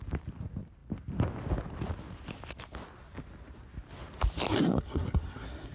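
Handling noise: rustling and scattered clicks and knocks as the phone camera is moved against a fabric blanket, with a louder run of knocks about four and a half seconds in.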